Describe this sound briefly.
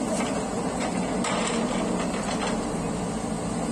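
JCB backhoe loader's diesel engine running steadily.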